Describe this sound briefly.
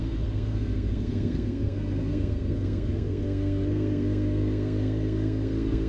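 Sport motorcycle engine running while the bike rides at low speed, its note rising several times as it accelerates.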